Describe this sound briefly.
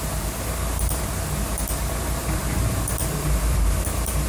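Irregular, scattered clicks of a computer mouse over a low steady hum.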